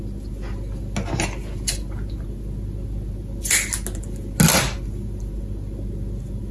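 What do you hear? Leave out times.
Scissors cutting and being set down on a wooden workbench.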